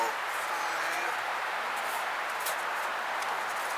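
Steady outdoor background noise, a low even hiss, after the tail of a man's word at the start and a brief murmured sound about a second in.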